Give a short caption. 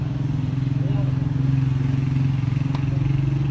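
Street traffic.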